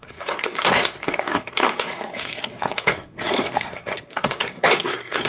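Plastic packaging crinkling and rustling in irregular bursts as a diamond-painting toolkit is unwrapped by hand.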